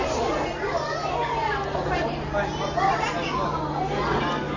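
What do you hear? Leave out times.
Indistinct chatter of visitors nearby, children's voices among them, over a steady low hum.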